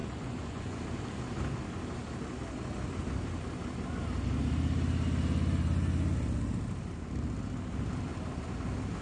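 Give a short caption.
Motor vehicle engines idling with a steady hum.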